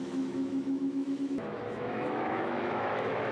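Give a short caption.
Turbocharged 2.1-litre flat-six race engine of a 1974 Porsche 911 Carrera RSR Turbo, heard in several spliced trackside clips, with sudden jumps in sound at each cut. Its pitch rises and falls through the gears and holds a steady drone in the longer stretches. It is preceded briefly by another race car's engine.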